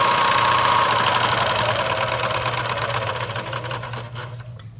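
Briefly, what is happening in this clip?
Tacony Companion SergeMate 5040L serger running empty with its looper mechanism exposed. It runs at a moderate speed.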